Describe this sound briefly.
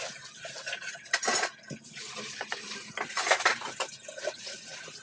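Clinks and knocks of an enamel plate and a wire grill grate being handled as whole fish are laid on the grill over charcoal.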